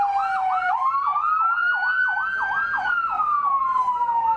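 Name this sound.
police siren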